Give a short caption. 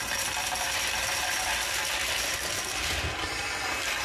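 Dreame T20 cordless stick vacuum starting up.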